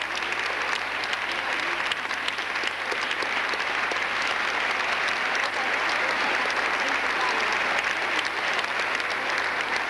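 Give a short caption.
Theatre audience applauding, a dense, steady clapping that holds at one level throughout.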